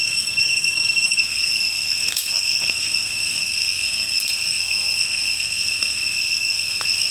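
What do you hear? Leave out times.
Steady high-pitched drone of forest insects, several pitches held without a break. Over it come scattered snaps and knocks of sticks being cut and handled for a small wood fire.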